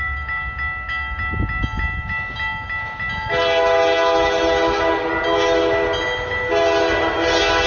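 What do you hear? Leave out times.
Grade-crossing bells ring with a steady pulse as a Canadian Pacific freight approaches.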